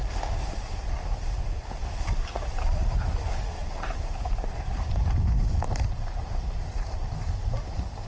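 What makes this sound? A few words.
wind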